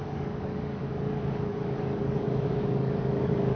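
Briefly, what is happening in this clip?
Road traffic passing close by.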